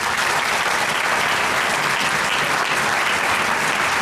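Audience applauding: dense, steady clapping that breaks out all at once and keeps going without letup.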